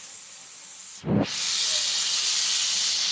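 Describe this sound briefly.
Steam locomotive releasing steam as the train gets under way.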